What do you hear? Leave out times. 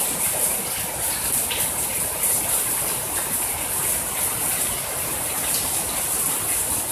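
Steady rain falling, an even hiss with a few louder single drops ticking through it.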